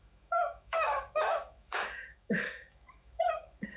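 A man laughing in short breathy bursts, about seven of them over three seconds.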